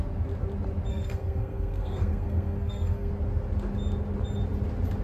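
Steady low engine and road rumble of a moving bus heard from inside the cabin, with a short vehicle horn toot right at the start. Faint high beeps sound a few times in between.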